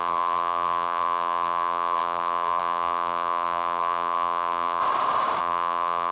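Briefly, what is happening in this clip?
Steady noise of a car driving at road speed, engine and tyre noise with a constant hiss, unchanging throughout.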